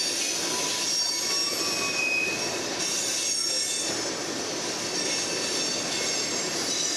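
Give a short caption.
Freight train cars (covered hoppers and boxcars) rolling past close by: a steady, loud rush of wheels on rail, with several high metallic squealing tones from the wheels that come and go.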